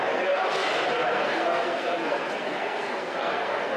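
Indistinct voices over the steady murmur of an arena crowd, with a faint knock under a second in.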